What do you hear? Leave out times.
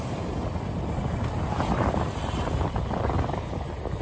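Wind buffeting the microphone over a running engine, the noise changing abruptly a few times.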